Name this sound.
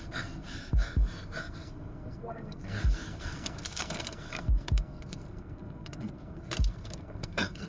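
knocks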